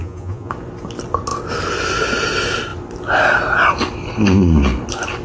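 A man eating hot-sauce-covered pickle chips, reacting to the heat of the Reaper sauce: faint crunchy chewing clicks, then a hissing breath through the mouth lasting over a second, a short breathy puff, and a low falling "mmm" from the throat near the end, the loudest sound.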